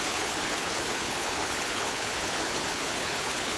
直潭壩, Xindian Dist., New Taipei City - Next to dam
Next to dam
Zoom H4n + Rode NT4